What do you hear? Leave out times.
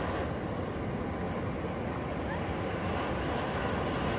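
Ocean surf breaking and foam washing up a sandy beach, a steady rush that swells and eases as each set of waves comes in.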